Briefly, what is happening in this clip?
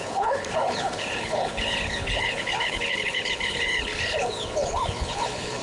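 A pack of hounds baying as they run a hare's trail.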